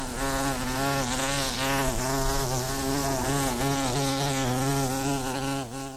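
A bee buzzing: a steady hum that wavers slightly in pitch, then stops abruptly near the end.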